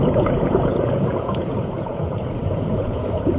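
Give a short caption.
Underwater bubbling and gurgling from scuba divers' exhaled air, muffled through the camera's housing. It swells and fades in slow waves, with faint scattered clicks.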